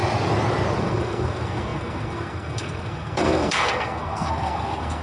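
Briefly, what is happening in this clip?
An engine running steadily in the background.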